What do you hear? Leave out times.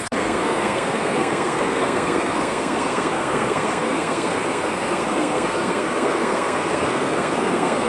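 A fast, shallow river rushing steadily over a stony bed.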